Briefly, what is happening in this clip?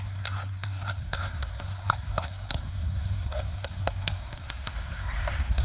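Food frying in a metal pan over an open twig fire.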